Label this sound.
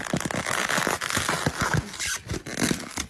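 crackling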